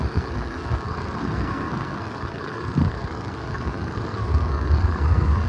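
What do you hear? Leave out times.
Steady, muffled hiss from a phone microphone that rain has got into, so the audio is degraded.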